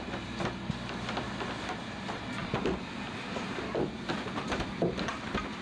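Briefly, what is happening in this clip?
Machinery running with a steady low hum and irregular clattering knocks.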